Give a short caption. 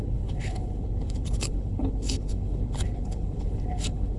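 Cardboard packaging inserts and paper leaflets being handled on a table: scattered light taps, clicks and rustles.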